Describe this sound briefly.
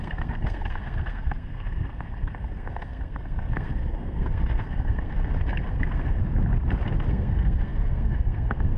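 Wind buffeting the microphone of a mountain bike descending a dirt and loose-gravel trail, with the crunch and rattle of tyres and bike over the stones.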